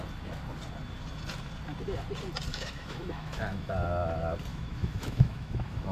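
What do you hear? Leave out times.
Irregular knocks and scrapes of a digging tool and hands working dry soil while a tree seedling is planted.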